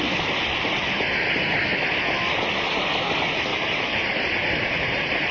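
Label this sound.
audience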